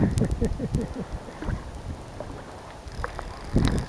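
Wind buffeting the microphone in irregular low gusts, with a few sharp clicks and a louder cluster of low knocks about four seconds in.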